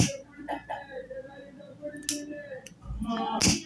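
Hand-held disposable lighter struck three times, each strike a sharp click, the first near the start, then about two seconds later, then just over a second after that; the flame catches on the last strike.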